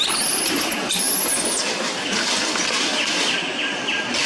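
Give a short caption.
Macaques squealing.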